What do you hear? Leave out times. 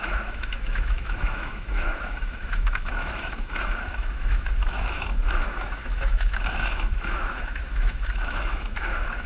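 Eight-oared rowing shell under way at race pace: oars knocking in their oarlocks and sliding seats rolling with each stroke, a rhythmic run of faint clicks and clunks over water noise and a low rumble.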